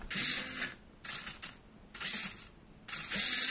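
Hobby RC servo of an antenna tracker turning in four short bursts, its gearbox whining each time, as it steps the mount round to point at the tracked position.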